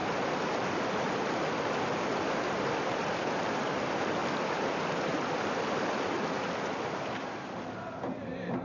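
River water rushing over rocks in rapids, a steady rush. It fades near the end as the voices of a gathered crowd come in.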